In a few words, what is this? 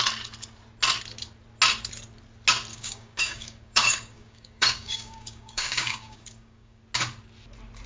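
metal parts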